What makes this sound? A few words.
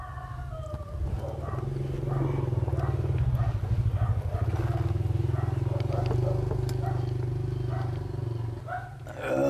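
motor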